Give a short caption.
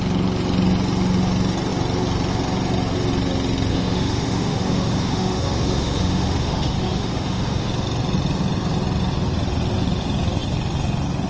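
Husqvarna petrol walk-behind lawn mower engine running steadily at a constant speed while the mower cuts long, thick grass.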